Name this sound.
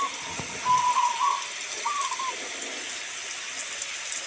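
dove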